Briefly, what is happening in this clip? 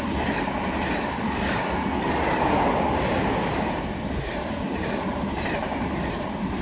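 Double-unit TGV Réseau high-speed train passing close along the platform.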